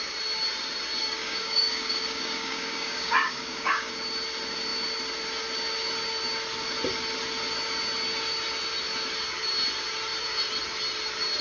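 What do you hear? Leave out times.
Handheld electric mixer running steadily, its beaters whipping a thick seafoam candy (divinity) mixture in a glass bowl, with a steady motor whine.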